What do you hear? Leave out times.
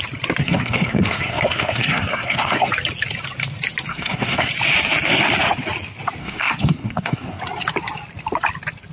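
Wet gill net being hauled by hand over the side of a small outrigger boat: water dripping and sloshing off the mesh, with many small scattered clicks and knocks as net and floats come aboard.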